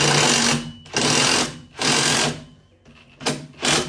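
Cordless impact driver hammering as it drives a screw, in three bursts of about half a second to a second each, then two short blips near the end.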